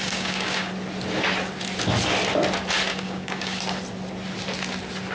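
Pages of a Bible being leafed through: soft paper rustles and light handling noises over the first three seconds or so, with a steady low hum underneath.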